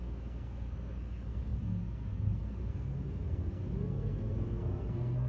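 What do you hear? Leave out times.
Cummins L9N natural-gas engine of a New Flyer Xcelsior XN40 bus, heard from inside the cabin, running steadily at idle with a low hum.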